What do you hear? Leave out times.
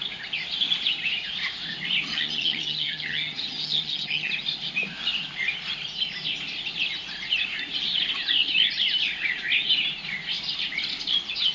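Many small birds chirping and calling together, a dense chorus of short overlapping chirps with no single call standing out.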